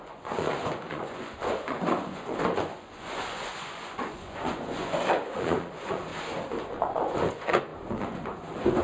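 Cardboard box being pawed, scraped, crumpled and knocked about on a tiled floor: irregular rustling and scraping with scattered thumps.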